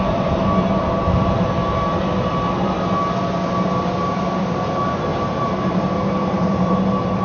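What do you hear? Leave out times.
5-inch gauge ride-on model locomotive running with riders aboard.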